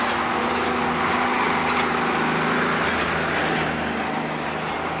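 Small vehicle engine running steadily, heard from a moving vehicle amid street traffic noise. Its hum drops a little in pitch about three seconds in.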